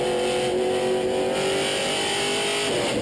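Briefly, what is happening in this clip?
Limited late model race car's engine heard from inside the cockpit, running at speed with a slowly rising pitch.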